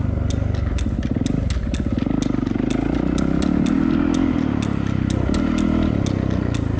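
Dirt bike engine running as the bike is ridden, its pitch rising and falling with the throttle, with frequent sharp clicks.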